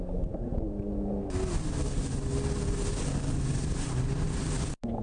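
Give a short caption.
Jet ski engine running and revving up and down as the craft runs over choppy water.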